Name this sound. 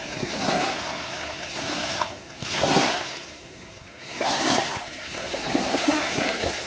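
jet ski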